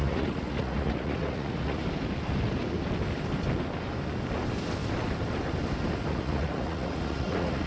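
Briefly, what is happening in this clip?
Wind buffeting the microphone over the steady rush of water along a sailboat's hull as it sails through choppy water.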